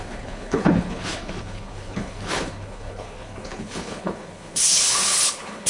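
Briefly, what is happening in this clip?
Airless paint spray gun with a 310 fine-finish tip spraying primer in repeated short bursts, each hiss starting and stopping sharply with a trigger pull. A few clicks fall between bursts over a steady low hum.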